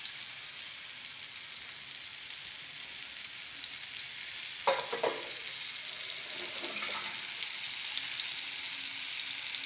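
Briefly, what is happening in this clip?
Red-masala-coated snakehead (murrel) fish steaks frying in hot oil.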